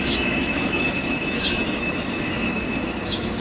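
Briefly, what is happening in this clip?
Norfolk Southern stack train's wheels squealing on the Horseshoe Curve.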